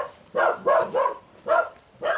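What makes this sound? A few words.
dog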